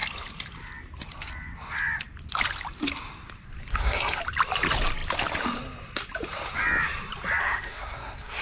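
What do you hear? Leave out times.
Crows cawing over light scattered noises.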